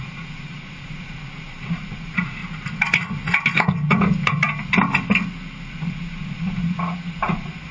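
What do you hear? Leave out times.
Ford Cortina race car's engine idling, heard from inside the cabin.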